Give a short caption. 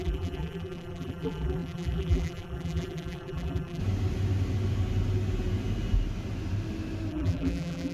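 Steady engine and cabin rumble heard from inside a slowly moving vehicle, with a strong low hum and a faint higher whine.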